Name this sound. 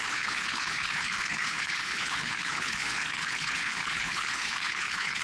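applause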